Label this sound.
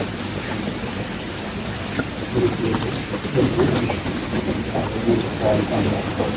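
songbird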